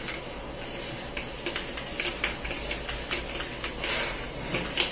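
Whiteboard duster being wiped across a whiteboard: a run of short scuffing rubbing strokes with small knocks, swelling louder about four seconds in.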